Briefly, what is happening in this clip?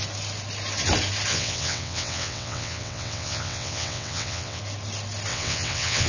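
Food being handled by gloved hands as grilled potato slices are laid over kafta patties in a ceramic baking dish: light crackly handling noise with a few soft knocks, over a steady low hum.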